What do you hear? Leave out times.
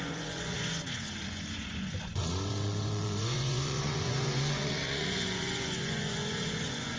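Engines of off-road vehicles revving hard and accelerating down a dirt drag strip, the pitch climbing and falling with the throttle.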